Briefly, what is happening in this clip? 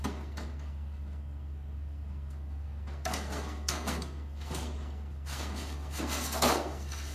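Aluminum trim coil being handled and bent on a portable sheet-metal brake: scattered clanks and rattles of the sheet and the brake's clamp.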